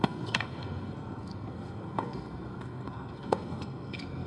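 Tennis ball struck by rackets and bouncing on the court during a rally: sharp pops, two close together near the start, one about two seconds in and another about three and a half seconds in.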